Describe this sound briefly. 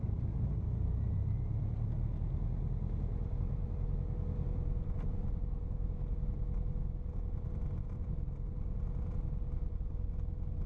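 A Cessna Cardinal's four-cylinder Lycoming engine and propeller running steadily at low taxi power, heard from inside the cabin.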